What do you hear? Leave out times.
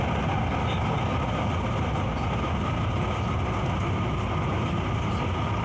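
Steady running noise heard from inside a moving LRT Line 1 light-rail car: wheels on rails with a faint whine over it.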